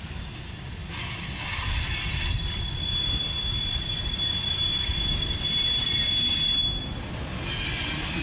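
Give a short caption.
Empty covered hopper cars of a grain freight train rolling past, with a steady low rumble of wheels on rail.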